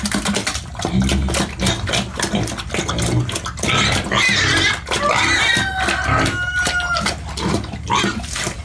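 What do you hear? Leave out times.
Pigs grunting and squealing.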